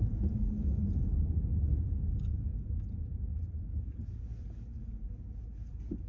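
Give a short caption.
Low, steady rumble of a car driving.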